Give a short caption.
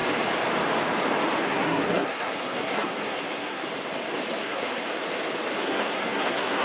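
Freight train cars, boxcars and centerbeam lumber flatcars, rolling steadily past, giving continuous wheel-on-rail noise.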